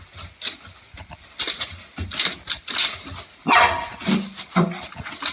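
Shih Tzu barking: one loud, sharp bark about two-thirds of the way in, then two shorter, lower barks. Crinkling of plastic sheeting under the dog's paws comes before them.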